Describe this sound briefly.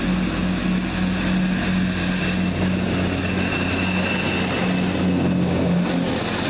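Class 170 diesel multiple unit passing and pulling away: the steady low drone of its underfloor diesel engines.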